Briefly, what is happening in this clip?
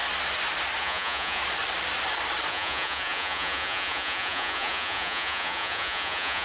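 O-gauge model passenger cars rolling past close by on three-rail track, a steady rattling rumble of metal wheels on rail.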